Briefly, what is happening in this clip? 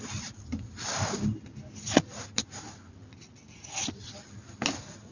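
Pokémon trading cards being handled and shuffled, the cards sliding and flicking against one another in irregular short rustles and clicks.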